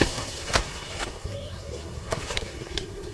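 Irregular thumps and slaps of a heap of laundry being thrown about and beaten down. A pigeon coos in the middle of it.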